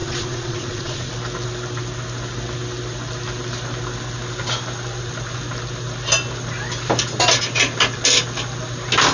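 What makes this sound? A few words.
simmering pan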